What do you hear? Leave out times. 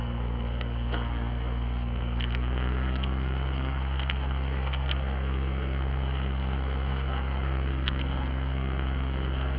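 Light aircraft's piston engine and propeller running steadily at low taxi power, heard from inside the cabin.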